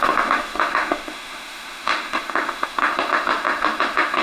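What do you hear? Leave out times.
Needle EMG audio monitor playing a motor unit firing in the tibialis anterior muscle, heard as a train of sharp clicks.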